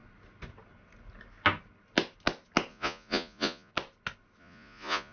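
One person clapping hands: a run of about nine claps at roughly three a second, then a single clap about a second later, after a light knock.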